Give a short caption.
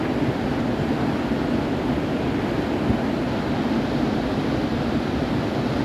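The Mandakini river in flood after heavy rain: a steady, deep rush of fast, high water churning over boulders.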